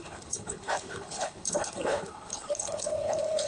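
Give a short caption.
Hand-milking a cow: irregular short clicks and clinks from the milking strokes and the milker's wrist bangles.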